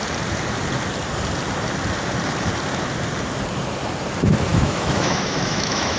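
Steady heavy rain falling, an even dense hiss, with a brief pair of low thumps about four and a half seconds in.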